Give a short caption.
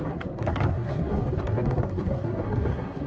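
Skateboards being ridden and flipped: sharp clacks of tails popping and boards landing, over the rumble of wheels rolling.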